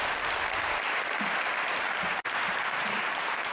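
Audience applauding steadily, many hands clapping at once, with a momentary break a little past halfway.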